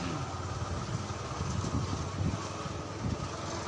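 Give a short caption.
Small motorbike engine running at low speed, a steady low hum.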